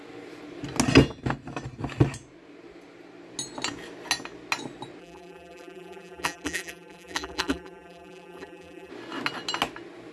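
Metal clanks and clinks as an aluminum LS1 cylinder head is handled and shifted on a workbench: a cluster of louder knocks in the first couple of seconds, then scattered sharp clicks, over a steady low hum.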